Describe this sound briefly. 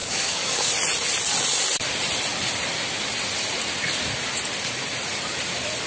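Noisy rustling of grass as cows graze.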